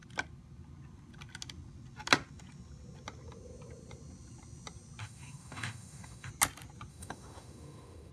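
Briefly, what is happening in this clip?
Irregular small plastic clicks and ticks as wire-harness connectors are worked loose and unplugged from a hoverboard's logic board.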